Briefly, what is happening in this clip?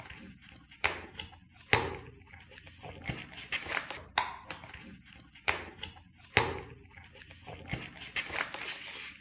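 Clear plastic shrink wrap crinkling and tearing as it is peeled off an e-reader folio case, a long continuous stretch loudest soon after it starts. Before it come scattered clicks and knocks of a cardboard box being handled and opened.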